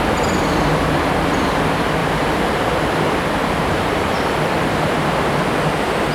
Swallow sounds, In the Viaduct below, The sound of water streams
Zoom H2n MS+ XY